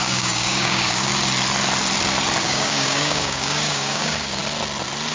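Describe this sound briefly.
Pulling tractor's engine running loud, a hiss over a low engine note whose pitch wavers up and down.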